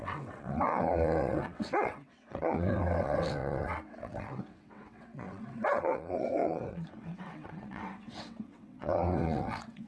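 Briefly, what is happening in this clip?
An Alaskan Malamute and a King Charles Spaniel play-fighting.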